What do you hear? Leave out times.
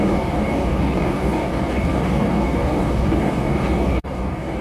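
Steady blizzard wind noise with a low vehicle rumble, in three stretches cut together.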